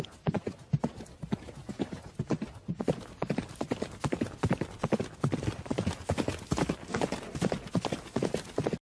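Horse hooves clopping on hard ground, a quick uneven run of several strikes a second, which cuts off abruptly just before the end.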